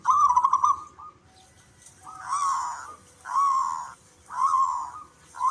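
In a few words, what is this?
zebra dove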